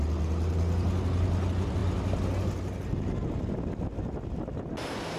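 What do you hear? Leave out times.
Open shuttle truck's engine running with a steady low rumble under road and wind noise as it drives along.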